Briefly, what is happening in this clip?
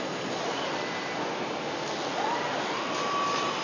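Steady, dense machinery noise of a car-body welding line with industrial robots at work.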